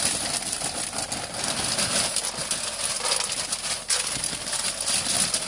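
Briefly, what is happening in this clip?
Pelleted horse bedding poured from a plastic bag into a plastic litter box, a continuous noisy pour of pellets.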